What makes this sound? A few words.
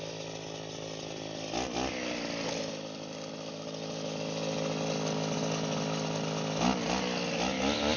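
brush cutter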